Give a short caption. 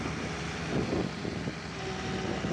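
Komatsu excavator's diesel engine running steadily.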